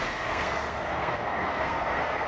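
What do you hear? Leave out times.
Express passenger train passing through at speed.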